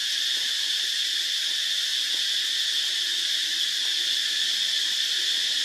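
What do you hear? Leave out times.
Dense, steady high-pitched drone of a daytime insect chorus, unbroken throughout.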